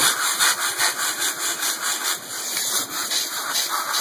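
Ballpoint pen scratching faintly across paper in quick repeated strokes as wheel ellipses and long lines are sketched.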